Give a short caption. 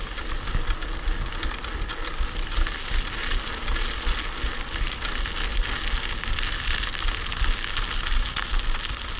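Mountain bike descending a dry dirt-and-gravel road, picked up by a handlebar-mounted camera.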